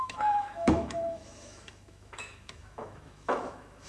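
Whistling that falls in steps and dies away in the first second or so, with a heavy clunk about a second in. After that come a few scattered knocks and clatters of metal pots, ladles and plates.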